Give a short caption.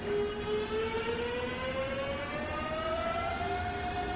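Yokohama Municipal Subway 3000A-series train pulling out, its Mitsubishi GTO-VVVF inverter whining in several tones that climb in pitch in steps as it accelerates. A loud rumble of wheels and motors follows as the cars pass.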